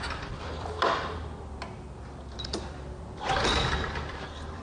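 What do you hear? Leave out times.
Honda GCV160 small engine on a pressure washer being pull-started by its recoil rope.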